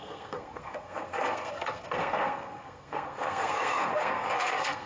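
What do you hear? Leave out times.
Irregular scraping, rubbing and light knocks of extension ladders and a metal walk board being handled as workers climb and position them, with a few sharp clicks.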